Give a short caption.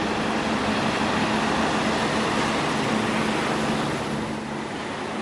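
Freeway traffic on a snow-covered road: a steady rush of tyres and engines.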